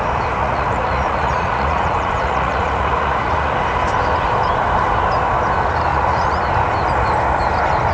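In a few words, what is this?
ambience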